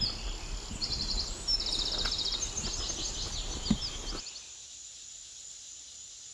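Woodland birds singing in short trills and repeated chirps, over a steady high-pitched note. The birdsong stops abruptly about four and a half seconds in, leaving faint steady hiss and the thin high note.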